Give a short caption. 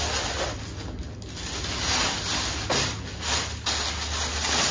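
Black packaging wrap rustling and crinkling as it is handled and a football jersey is pulled out of its box, with sharper crackles now and then.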